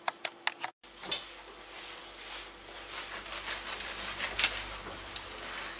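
A knife sawing back and forth through a slice of chocolate-chip sweet bread: dry rasping strokes through crumb and crust, starting about a second in after a few light clicks.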